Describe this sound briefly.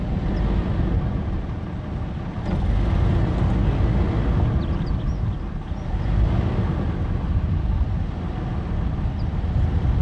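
A 4x4 vehicle driving on a dirt trail.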